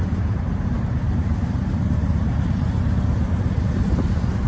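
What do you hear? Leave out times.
Steady low rumble of an approaching BNSF freight train's diesel locomotives.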